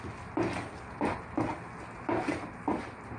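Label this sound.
spatula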